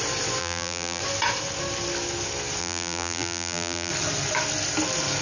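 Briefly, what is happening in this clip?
Chopped onions, green chillies and tomatoes sizzling steadily in hot oil in a frying pan, stirred with a spatula that now and then clicks and scrapes against the pan.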